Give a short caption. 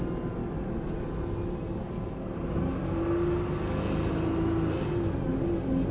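Dennis Dart SLF single-deck bus heard from inside the saloon, its engine and drivetrain running as it drives along. Under the steady rumble sit several whining tones that rise and fall with speed.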